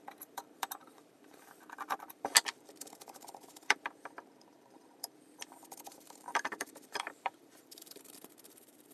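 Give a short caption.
Steel parts of a vintage Anchor hand plane being taken apart on a wooden bench: irregular sharp clinks and clacks as the blade, chip breaker and lever cap are set down and a screwdriver works on the frog screws.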